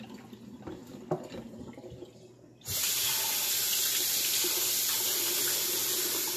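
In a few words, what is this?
faucet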